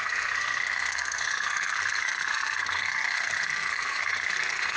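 Candle-heated tin pop-pop toy steamboat running, its boiler giving a fast, steady 'tuk tuk tuk' putting as it pushes the boat around a tub of water.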